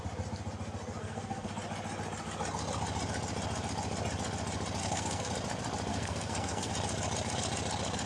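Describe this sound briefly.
BMW R90/6 air-cooled flat-twin pushrod engine running at idle with one rocker cover off and its valvetrain exposed. The owner hears a tick, tick, tick on this cylinder that the other side does not have: top-end noise left after a recent top-end refresh.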